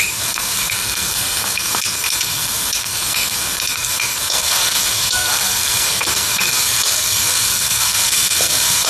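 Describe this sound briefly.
Diced carrots, garlic and onion sizzling in oil in a stainless steel pan, with a steady hiss.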